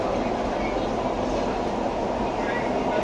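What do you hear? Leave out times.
Steady running noise inside a moving Dubai Metro carriage, with a faint steady whine over the rumble.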